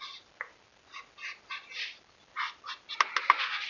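Felt-tip marker drawing short strokes, a string of faint scratchy squeaks, followed by a few light clicks of handling in the last second.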